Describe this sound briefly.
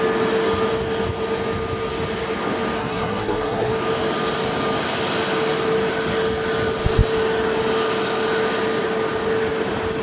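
Boeing 737-400 freighter's CFM56 turbofan engines running at taxi power: a steady whine over a hiss of jet noise.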